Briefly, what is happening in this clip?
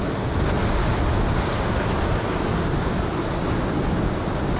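Swollen, muddy mountain river rushing through rapids and around boulders, a loud steady churning of white water.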